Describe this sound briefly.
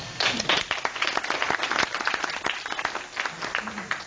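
Audience applause.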